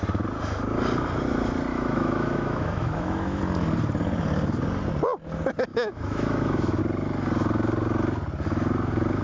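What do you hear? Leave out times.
Suzuki DR-Z400S single-cylinder four-stroke engine under way on a tight dirt trail, its revs rising and falling continually with the throttle.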